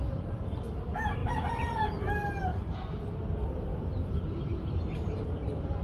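A rooster crowing once, about a second in, over steady low background noise.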